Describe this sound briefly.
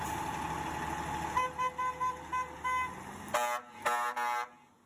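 Aerial platform fire truck pulling out on an emergency call: its engine runs loud and steady.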